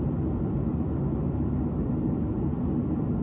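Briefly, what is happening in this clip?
Steady low cabin noise of a Southwest Airlines Boeing 737 in flight: jet engines and rushing air heard from inside, at an even level throughout.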